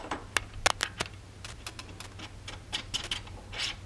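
Irregular light metallic clicks and taps of a steel drill rod and an ER32 collet being handled and fitted into the collet nut of an ER32 collet chuck, the sharpest few about a second in, with brief rustles of hands.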